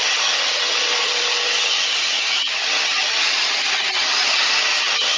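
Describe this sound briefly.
Angle grinder cutting through expanded metal mesh made of quarter-inch rod.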